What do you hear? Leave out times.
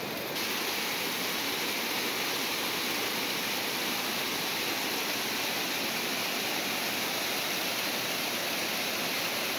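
A fast mountain stream cascading over rocks, a steady rushing of water.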